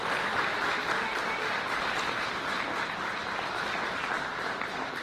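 Audience applauding steadily, dying away at the very end.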